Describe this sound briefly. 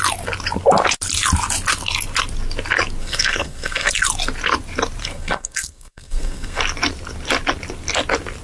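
Close-miked chewing of sushi such as salmon nigiri, with dense, irregular wet mouth clicks and squelches.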